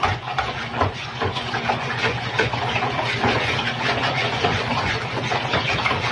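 Wire whisk beating a runny egg-and-sugar batter in a plastic bowl, quick repeated strokes breaking up lumps of margarine. A steady low machine hum runs underneath.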